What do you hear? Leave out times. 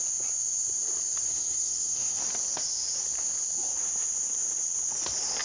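Dense jungle insect chorus: a loud, steady, high-pitched drone.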